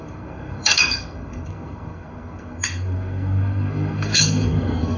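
Metal fork clinking against a ceramic plate and bowl three times while salad is served, over a low steady hum.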